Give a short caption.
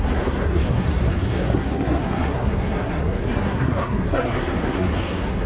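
Loaded CSX open-top hopper cars of a freight train rolling past close by: a steady rumble of steel wheels on the rails, with occasional clicks of wheels over rail joints.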